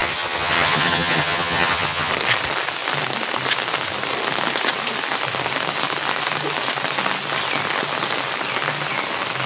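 Steady rain falling on wet paving, roofs and foliage, with many close drops ticking. A brief low rumble comes about half a second in.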